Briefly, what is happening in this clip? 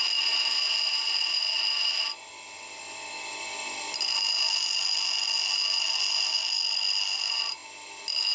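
Bench grinder's abrasive wheel grinding down the jaws of a steel open-end spanner, a steady high-pitched grinding whine.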